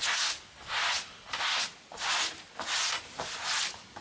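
A cloth rubbed back and forth over a damp sewn upholstery seat panel in even strokes, about one and a half a second, wiping chalk marks off it.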